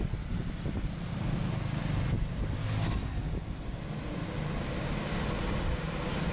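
Street traffic with wind buffeting the microphone, heard from a moving pedal rickshaw: a steady rumble of road noise and cars and motorbikes, with a brief swell about two and a half seconds in.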